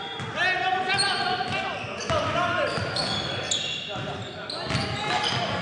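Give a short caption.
Basketball game play in a gym.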